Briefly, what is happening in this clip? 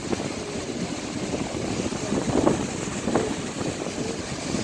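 Sea surf breaking and washing up the beach, with wind buffeting the microphone. A few short knocks stand out.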